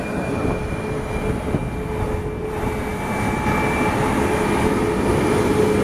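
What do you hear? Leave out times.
Boeing 737 MAX 8's CFM LEAP-1B jet engines running at taxi power.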